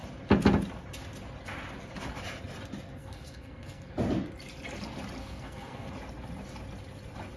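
Coolant pouring from a plastic jug into a laser water chiller's reservoir: a steady trickle with two louder glugs, about half a second in and about four seconds in.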